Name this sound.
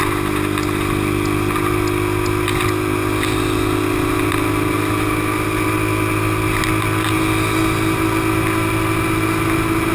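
scooter engine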